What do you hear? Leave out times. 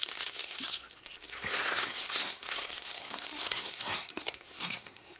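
Close-up eating sounds: crunchy tortilla chips being bitten and chewed, with paper wrapper crinkling as it is handled. The crunching comes in irregular spells with short quieter gaps between them.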